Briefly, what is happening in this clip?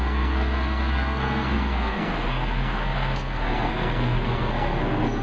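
Peterbilt 320 refuse truck's diesel engine running steadily.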